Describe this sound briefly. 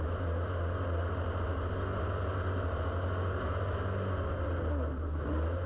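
Dirt-track race car engine running hard at racing speed, heard from inside the car's cockpit.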